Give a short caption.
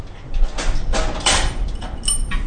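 Steel cattle chute and gates clanking and rattling in a string of sharp knocks.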